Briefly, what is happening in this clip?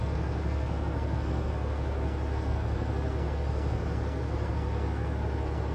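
Bell 429 GlobalRanger helicopter's twin turbine engines and rotor running on the ground before lift-off.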